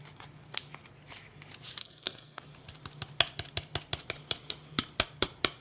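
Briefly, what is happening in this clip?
Small paper sachet of Sea-Monkeys water purifier being handled and opened in the fingers.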